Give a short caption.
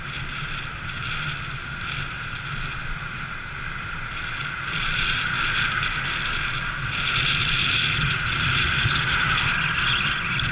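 Wind rumbling on the microphone with road noise while riding.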